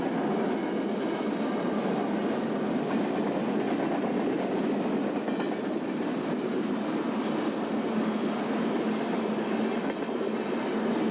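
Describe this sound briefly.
Freight cars of a BNSF manifest train rolling steadily past, their steel wheels clattering over the rail joints.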